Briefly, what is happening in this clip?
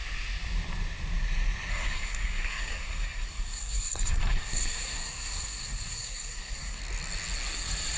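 Wind buffeting the microphone, a low rumble that swells and fades in gusts, over small waves washing up on the beach.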